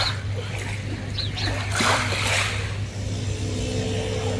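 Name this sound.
waves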